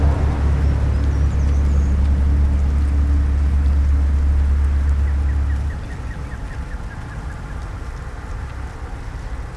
rain and traffic under bridge, Skoki Poland
waiting under a bridge for rain to pass
31 March 2011